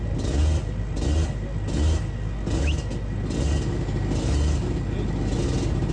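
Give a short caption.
Rotax Max Evo 125 cc two-stroke kart engine.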